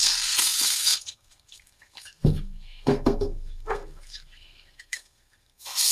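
Aerosol brake cleaner hissing as it is sprayed into a ball bearing for about a second. Then a few clunks and knocks with brief metallic ringing as the can is set down and the bearing is handled in a metal pot. Near the end comes a loud steady hiss of canned air blowing the solvent out of the bearing to dry it.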